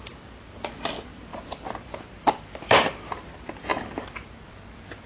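Clear plastic Blu-ray case and disc being handled: a run of small plastic clicks and knocks as a disc is pressed onto the case's centre hub, with one sharp snap about halfway through.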